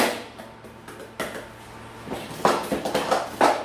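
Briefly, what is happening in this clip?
Gold PS2X plastic sport-stacking cups clattering as they are stacked up and down at speed on a stack mat.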